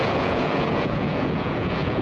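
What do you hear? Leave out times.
A pair of de Havilland Vampire jets, each with a single Goblin turbojet, passing overhead in formation: a loud jet roar with a whine that falls in pitch as they go past, easing slightly as they fly away.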